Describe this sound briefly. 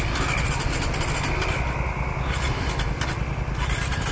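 Motorcycle engine running steadily at a standstill, on a bike that had been refusing to start; the rider suspects the spark plug.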